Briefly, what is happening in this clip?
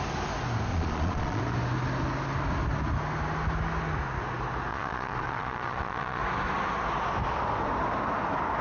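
Road traffic on a wide street.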